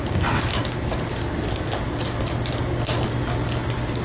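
Irregular light clicks and taps of a magnetic hinge-masking cover being handled and pressed onto a metal door hinge, the sharpest click about three seconds in, over a low steady hum.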